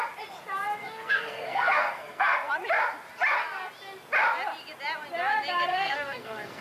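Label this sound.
people's voices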